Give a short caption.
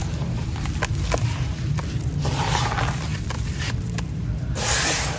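Wet sand-and-cement chunks being crushed and crumbled by hand in a tub of muddy water.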